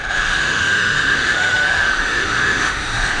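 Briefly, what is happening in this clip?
Tuned Jawa Pionier 50 cc single-cylinder two-stroke moped engine heard from the rider's seat, revving up and dropping back again and again as the throttle is opened and closed through the course's turns.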